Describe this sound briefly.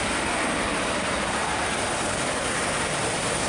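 Jet engines of a KLM Airbus A330 rolling along a wet runway: a loud, steady roar that holds the same level throughout.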